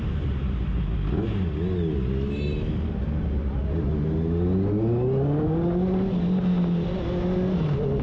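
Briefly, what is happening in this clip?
A Honda sport motorcycle's engine, heard from the rider's own bike, rising and falling in pitch several times as it accelerates and eases off in slow street traffic. Several short horn toots sound over it.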